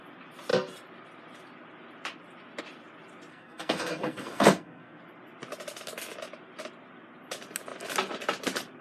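Hard knocks and clatter of a nonstick air fryer basket being slid into a Ninja Foodi two-basket air fryer, clunking into place about four and a half seconds in. A single knock comes shortly before, and a run of small clicks and rattles follows.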